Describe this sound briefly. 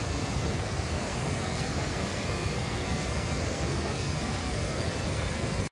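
Athirapalli waterfall and the river rapids above it: a steady rush of white water.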